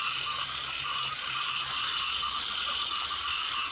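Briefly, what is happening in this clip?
A dense chorus of rice field frogs calling for mates, many overlapping rapid croaks running together into one continuous din.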